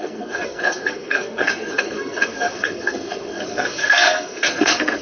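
Small metallic clicks, about three to four a second, from a screw being turned by hand into a sheet-metal box, followed by a few louder knocks of the metal box being handled and set down near the end.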